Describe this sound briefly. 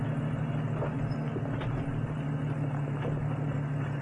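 Jeep engine running steadily at low speed, a low even hum, with a few light knocks and clicks scattered through it.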